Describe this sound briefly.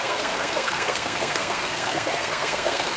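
Steady rush and splash of water pouring from an inlet spout into a concrete fish pond.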